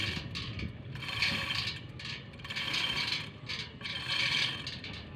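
Chain hoist lifting a line-array speaker cluster up a truss tower: the hoist chain rattles and clicks through its ratchet in repeated pulls, about one a second.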